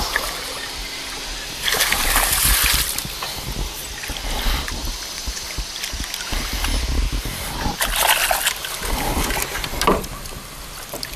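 A hooked largemouth bass splashing at the surface beside a wooden dock as it is reeled in, with bursts of splashing about one and a half and seven and a half seconds in and a sharp knock about nine and a half seconds in.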